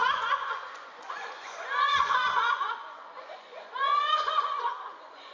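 A voice through a stage microphone and loudspeakers, in three short, high-pitched vocal outbursts about two seconds apart.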